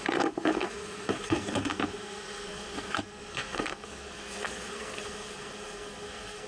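A honeybee swarm humming steadily in and around a wooden swarm box, with bees at the entrance fanning pheromone to call stragglers in. A quick run of sharp knocks and clicks, the loudest sounds, comes about half a second in and again around three to four and a half seconds in.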